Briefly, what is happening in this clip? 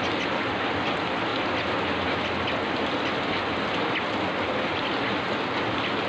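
Heavy rain falling steadily: a dense, even hiss with scattered sharper drop taps.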